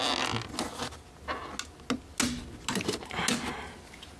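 A snap-on screwless plastic wall plate being pulled off a double-gang switch box: a short scraping rustle, then a string of sharp plastic clicks and snaps, the loudest about two and a half seconds in.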